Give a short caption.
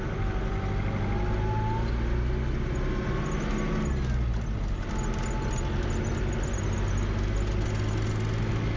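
Fiat 80-90 DT tractor's diesel engine running steadily at road speed, heard from inside the cab.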